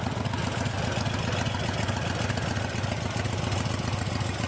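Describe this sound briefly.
1995 Harley-Davidson Heritage Softail Classic's 1340 cc Evolution V-twin idling steadily through its Harley-Davidson exhaust.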